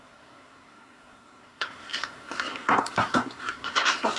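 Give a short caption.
Sheets of paper rustling and crinkling as pages of a script are turned and sorted.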